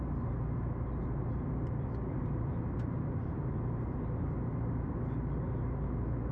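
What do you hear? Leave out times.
Airbus A321neo cabin noise heard from a window seat: a steady drone of jet engines and rushing air, with a faint hum of steady tones and the odd small tick from the cabin.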